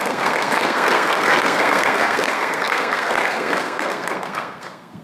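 Audience applauding, building up quickly and dying away near the end.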